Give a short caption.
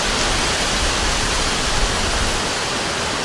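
Summer wind blowing through a forest, a steady rushing of air through the trees.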